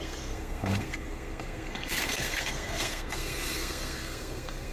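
Plastic snack wrapper handled and crinkled by hand, a burst of crackling with a few sharp clicks about two seconds in, after a brief low sound about a second in.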